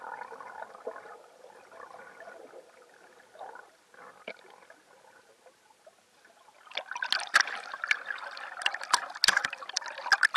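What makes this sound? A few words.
water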